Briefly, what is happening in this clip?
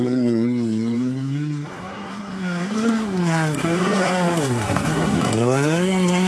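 Rally car engines running hard on a gravel stage, several cars in turn.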